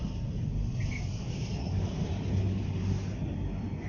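Container flat wagons of a freight train rolling past at close range: a steady rumble of wheels on the rails.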